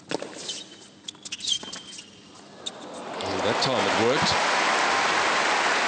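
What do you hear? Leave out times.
Tennis rally on a hard court.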